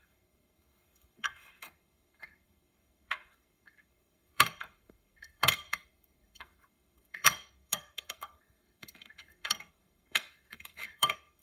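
Irregular sharp clinks and rattles as a cat bats a hanging object with its paw, a dozen or so strikes with the loudest in the middle.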